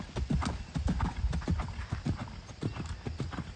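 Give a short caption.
Hoofbeats of a bay horse trotting under saddle on sand arena footing, a steady run of regular footfalls.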